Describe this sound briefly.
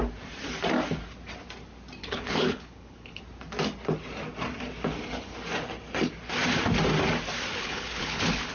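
A large cardboard box being cut open and unpacked: a blade scraping along the packing tape, the cardboard flaps pulled open.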